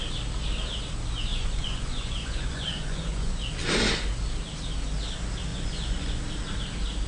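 A small bird chirping steadily, short quick downward chirps about four or five a second, with one short breathy burst about three and a half seconds in.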